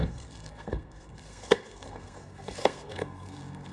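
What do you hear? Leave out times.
Givi B45NM Atlas plastic motorcycle top case.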